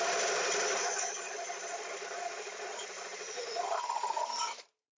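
Cordless drill boring a small hole through a metal part clamped in a vise, the motor running steadily under load, then cutting off suddenly near the end.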